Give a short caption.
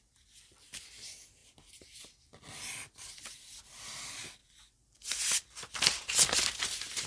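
Square origami paper being folded and creased by hand: irregular rustling and crinkling as the sheet is bent and fingers press and slide along the folds.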